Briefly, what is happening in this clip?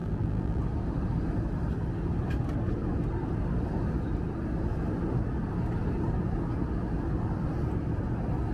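Airbus A320 cabin noise in cruise: a steady drone of airflow and engines, heavy in the lows.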